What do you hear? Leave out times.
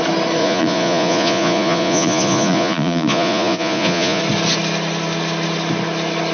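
Small bar clamps being fitted and tightened on a pine box: a few sharp clicks and knocks of clamp on wood.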